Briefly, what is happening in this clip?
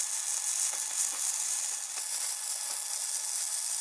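Stick (arc) welding: the electrode's arc burning with a steady crackling hiss as a steel lug bracket is welded onto a square-tube arm.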